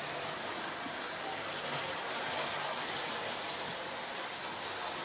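Model train running round a small layout: a steady whir of the locomotive's motor and wheels on the track, with an even hiss over it.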